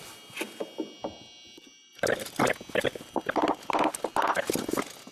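A quick, irregular run of sharp knocks on a wooden mud sill, such as a hammer tapping the board. The knocks start about one and a half seconds in, after a few softer knocks.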